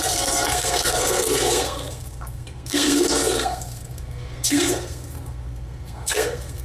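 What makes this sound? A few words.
water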